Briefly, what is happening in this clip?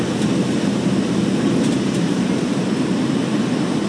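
Small airliner's engines at takeoff power, heard from inside the cabin during the takeoff roll and lift-off.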